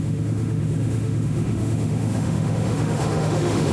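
Diesel locomotive engine running with a steady, deep drone.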